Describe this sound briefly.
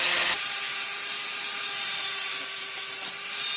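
Electric angle grinder grinding the cutting edge of a steel lawnmower blade to sharpen it: a steady motor whine with a harsh high hiss.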